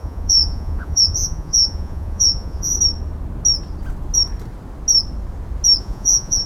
A walnut tree, Katesgrove, Reading, Reading, UK - Sparrow in the Walnut tree
This year there are many sparrows nesting in the roof and in the garden. Their insistent call has really defined the texture of this spring and summer, a constant sonic presence in the garden. They especially like to sing in a nearby walnut tree but also in the tree which is next to this in the neighbouring garden. I strapped my recorder into the tree one fine afternoon to document these special sounds. You can also hear the red kites and the crows that live in our neighbourhood. I really love these sounds as a kind of foreground for the background sounds of where we live - the vague and omnipresent traffic bass; the deep blurry presence of planes in the sky; and the soughing of the wind through all the close together suburban gardens... you can hear blackbirds too. Sorry it's a bit peaky in places... the sparrow got quite close to the recorder I think. Maybe he wants to be a rockstar of aporee.
12 May, 14:20